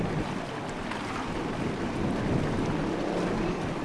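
Wind buffeting the microphone: a steady, loud rushing rumble.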